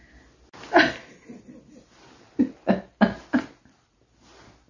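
A woman laughing to herself, not speaking: a breathy burst about a second in, then four short 'ha' pulses close together around the middle.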